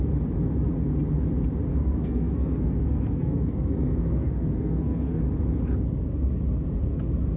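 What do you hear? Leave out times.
Steady cabin noise of an Airbus A319-131 in flight on approach: a low, even rumble of its IAE V2500 engines and the airflow over the fuselage.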